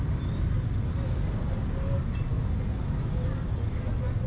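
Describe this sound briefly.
Busy street-market ambience: a steady rumble of road traffic with people talking in the background and a few sharp clicks scattered through it.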